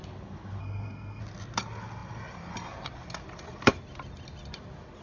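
A few sharp knocks or clacks, the loudest about two thirds of the way through, over a low steady hum.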